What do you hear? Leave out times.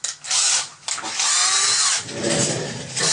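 Knocks and clatter of a cordless drill being picked up and handled.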